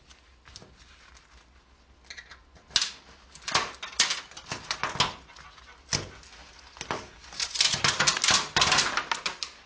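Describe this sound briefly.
LED backlight strips being pried and snapped off a flat-screen TV's sheet-metal back panel: a long run of sharp clicks and snaps, bunched in clusters.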